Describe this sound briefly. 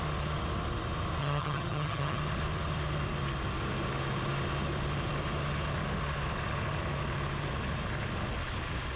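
A Suzuki FZ 50 moped's small two-stroke engine runs on the move, over a steady rush of wind and road noise.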